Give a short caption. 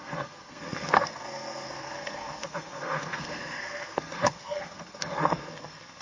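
ATV engine running at low speed while the quad crawls over rough ground, with several sharp knocks and clatters from the machine jolting.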